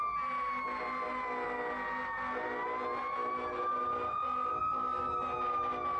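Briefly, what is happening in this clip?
Several fire truck sirens wailing at once, their pitches slowly rising and falling and crossing over one another, over a steady low drone.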